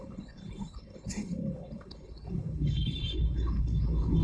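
Small birds chirping and a dove cooing in the background, then near the end a single sharp crack: a sidelever PCP air rifle being fired.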